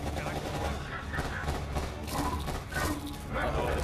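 Gunfire from a trailer's soundtrack, several shots, with people's voices mixed over it.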